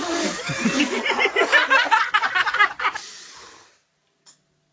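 A diver's lung tester prank pipe blows a short rush of air and white powder back at the man blowing into it, followed by about three seconds of laughing and spluttering that fades to near silence.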